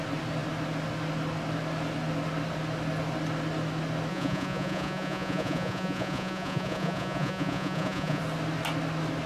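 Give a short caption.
Pioneer PD4300 CD player's spindle motor spinning a stamped disc that the player is struggling to read, a steady whirring hum.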